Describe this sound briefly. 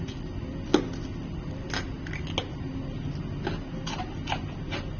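A raw cucumber being bitten and chewed close up.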